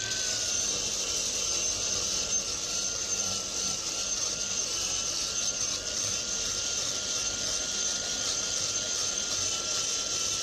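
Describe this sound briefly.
Cordless angle grinder running continuously, grinding down the concrete benching inside a manhole to widen a narrowed drain channel. Its pitch wavers as the disc is pressed into the surface.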